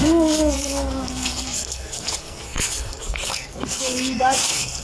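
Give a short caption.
Footsteps and rustling on forest-floor litter as a person walks.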